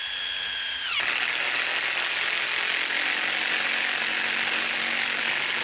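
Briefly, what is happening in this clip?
DeWalt DCF860 cordless impact driver on its slowest speed setting, driving a long screw into a wooden log.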